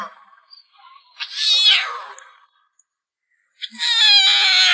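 Lion cub calling: high, mewing cries that fall in pitch, a short one about one and a half seconds in and a longer one from about four seconds in.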